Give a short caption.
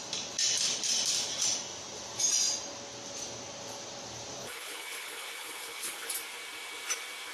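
A hot steel bar being bent into a scroll at a stump-mounted bending jig: irregular metallic clanks and clinks as the bar and bending tools knock against the steel, in clusters, over a steady hum.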